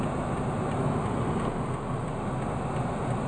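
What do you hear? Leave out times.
Steady low rumble inside a small car's cabin, its engine idling while it waits at a stop sign.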